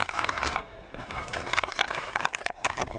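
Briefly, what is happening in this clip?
Underwater sound picked up by a GoPro inside its waterproof housing: a muffled, steady rush of water sloshing and gurgling around the case.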